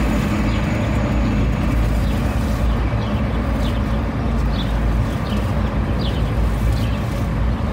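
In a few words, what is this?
engine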